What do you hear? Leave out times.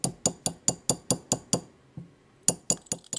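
Small hammer tapping a steel hand tool against a metal jewellery piece resting on a steel bench block.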